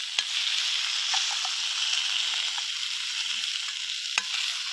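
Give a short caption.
A vegetable-stem and fish-head chorchori sizzling in a metal pan while a metal spatula stirs and scrapes it, with scattered clicks of the spatula against the pan.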